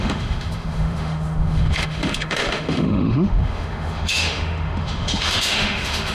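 Metal rattling and scraping as a galvanised mesh cage trailer's gate and latch are handled, with a few sharp knocks about one and a half seconds in and longer rattling scrapes later on.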